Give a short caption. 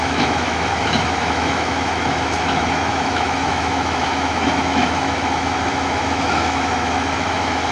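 Tata Hitachi hydraulic excavator's diesel engine running steadily as it digs into a pile of broken rock.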